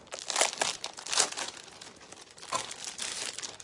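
Paper and tissue paper crinkling and rustling as a pack of cardstock is lifted out of a tissue-lined box, in irregular crackles with a few sharper rustles in the first half.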